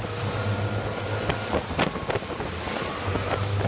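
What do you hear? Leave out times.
Motorboat engine running steadily under way while towing.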